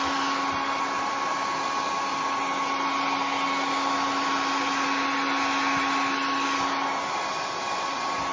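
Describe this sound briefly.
Handheld hair dryer running steadily, a constant whine over the rush of blown air.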